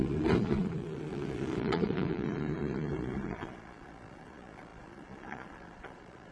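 Kobelco SK200 hydraulic excavator's diesel engine running with a steady low hum and a few sharp knocks. About three seconds in it drops sharply to a much quieter, even idle.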